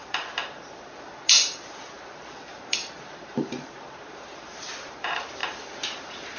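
Sharp metallic clicks of a pair of scissors, the loudest about one and a half seconds in and another a second and a half later, among light rustling and a soft thump as cord and tinsel are handled.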